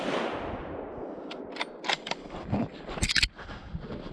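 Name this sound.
rifle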